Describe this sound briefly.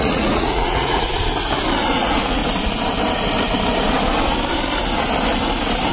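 Hand-held Diwali 'pencil' firework burning with a steady hiss as it throws a jet of sparks.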